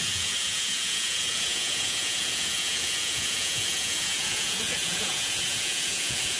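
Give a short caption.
CNC router with an automatic tool-change spindle running while it taps holes in a metal bar: a steady, even hiss.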